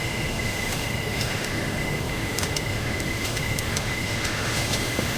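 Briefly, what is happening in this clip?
Night ambience of a cricket chirping.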